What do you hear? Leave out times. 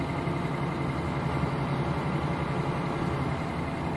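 Nissan Diesel KL-UA452KAN city bus under way, its diesel engine running steadily with small changes in pitch as it drives.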